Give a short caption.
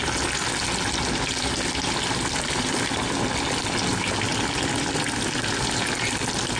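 Tofu deep-frying in hot oil in a pan: a steady sizzle with dense fine crackling pops.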